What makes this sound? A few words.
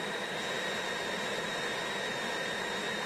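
leaf blower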